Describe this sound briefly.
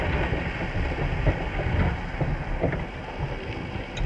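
Dense, irregular underwater clicking and crackling from Dungeness crabs' shells and legs scraping against one another and against the wire trap as they crowd the bait bag.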